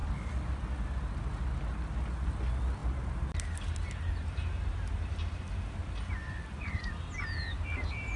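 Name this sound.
bird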